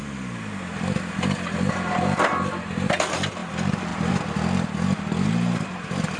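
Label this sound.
4x4 engine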